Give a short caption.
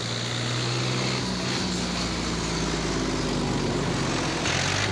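Steady rush of a fast-flowing, muddy mountain river.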